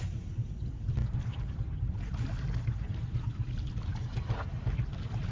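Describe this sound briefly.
Wind buffeting a chest-mounted action-camera microphone as a steady, gusting low rumble.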